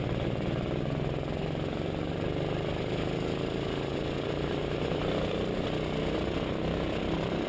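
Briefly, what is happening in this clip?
Rental go-kart's small engine running at speed, heard from on board, its pitch rising and falling slowly as the kart accelerates and slows. A steady rushing noise runs under it throughout.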